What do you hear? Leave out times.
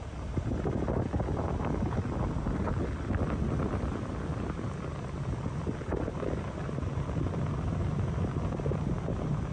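Wind buffeting the microphone in uneven gusts over the low rumble of a vehicle driving along a street.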